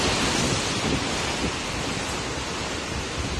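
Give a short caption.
Wind blowing over the microphone together with the rush of choppy sea water along a moving boat: a steady, full hiss with uneven low gusts.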